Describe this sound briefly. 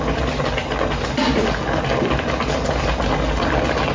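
A pot of mrenda (jute mallow stew) simmering on a gas burner, bubbling steadily over a low, even hum.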